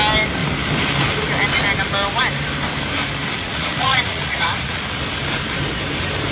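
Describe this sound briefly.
Freight train cars rolling past at steady speed: a continuous rumble of wheels on the rails with a constant low hum.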